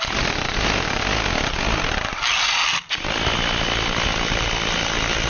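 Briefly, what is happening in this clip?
Electric jackhammer with a chisel bit hammering and breaking up concrete. It comes in short clips.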